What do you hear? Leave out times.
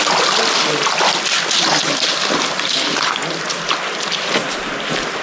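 Hikers' footsteps splashing and sloshing through a shallow river over the steady rush of flowing water, with brief voices.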